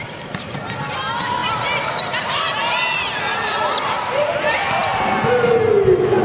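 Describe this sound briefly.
Live basketball game sound in a large, sparsely filled arena: sneakers squeaking on the hardwood court, the ball bouncing, and players' voices calling out.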